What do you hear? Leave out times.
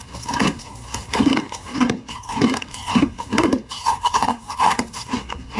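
Thin clear ice being bitten and crunched close to the microphone.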